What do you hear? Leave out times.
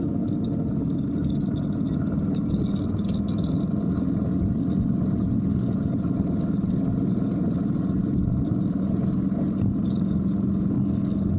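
Motorcycle engine running steadily at a cruising speed of about 45 km/h, a constant low drone mixed with wind and road noise.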